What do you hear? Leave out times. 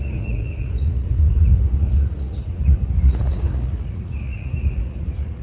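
Small songbirds chirping outdoors.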